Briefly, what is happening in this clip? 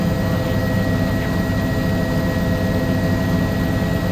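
Steady drone of a helicopter's engine and rotor heard from on board, with a constant thin high whine over it.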